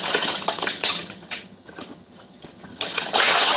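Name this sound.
biscuit packet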